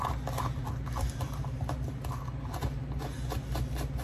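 Light, irregular taps and clicks of small paint jars and brushes being handled on a workbench, over a steady low hum.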